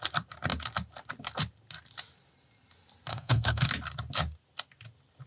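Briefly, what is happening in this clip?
Rapid metallic clicking of a city rake being scrubbed in and out of the keyway of a Brinks 30 mm brass pin-tumbler padlock, its pins chattering under tension. The clicking comes in three runs.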